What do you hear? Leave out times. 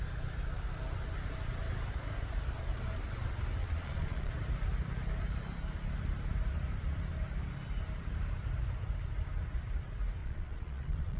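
Boeing 787 jet engines at take-off power during the take-off roll.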